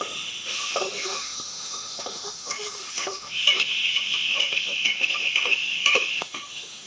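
Long steel spoon scraping and stirring thick onion-tomato masala and green chillies in an aluminium pot over a wood fire, in many short strokes. A steady hiss of the masala sizzling comes up about halfway through and stops about a second before the end.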